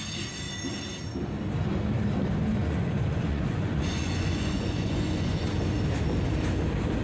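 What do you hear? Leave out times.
Freight cars of a manifest train rolling past close by, with a loud, steady rumble of wheels on rail. High-pitched wheel squeals come and go.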